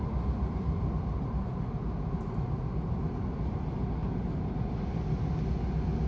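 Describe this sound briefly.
MTR Tung Chung line A-Train (Adtranz-CAF electric multiple unit) running through a tunnel, heard from inside the carriage: a steady rumble of wheels on rail with a motor whine.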